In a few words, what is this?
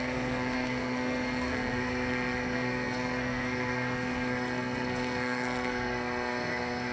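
RC plane motor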